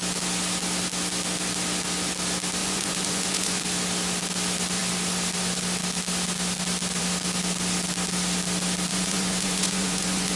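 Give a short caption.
Steady hiss and electrical hum from the soundtrack of an old home-movie transfer that carries no recorded sound.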